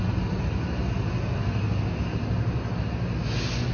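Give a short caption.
Metrolink bilevel commuter train pulling out of the station: a steady low diesel rumble with wheels rolling on the rails, and a faint whine that rises slowly in pitch as the train gathers speed.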